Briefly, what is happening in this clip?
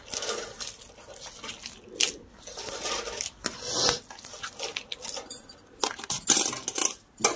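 Hands squeezing and kneading a wet dough of soaked bread, egg and milk in a stainless steel bowl: irregular squelching and squishing.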